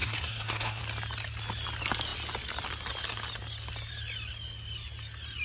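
Many short, high chirps of birds calling continually, with crinkling and rustling of a plastic tarp and mesh screen close by.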